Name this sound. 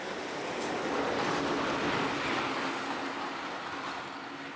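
vehicle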